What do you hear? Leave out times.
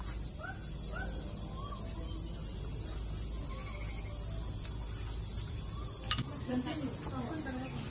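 Steady, high-pitched insect chorus, a continuous pulsing trill typical of crickets or cicadas.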